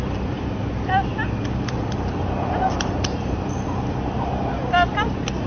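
Steady low rumble of road traffic and vehicle engines, with a couple of brief faint voice sounds about a second in and near the end.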